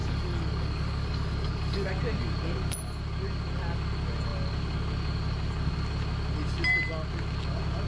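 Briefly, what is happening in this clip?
Tow truck engine idling, a steady low hum throughout.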